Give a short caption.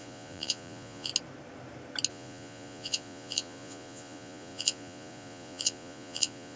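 Computer mouse button clicking repeatedly, about thirty short, sharp clicks at an uneven pace, some in quick pairs, over a faint steady hum.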